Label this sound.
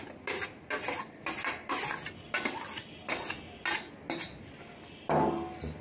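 spoon and bowl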